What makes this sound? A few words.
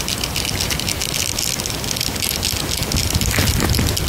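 transmission bearing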